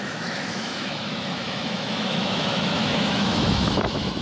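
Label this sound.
blower fan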